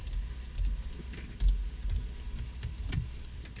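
A few irregular computer keyboard keystrokes as text is typed, over a low steady background rumble.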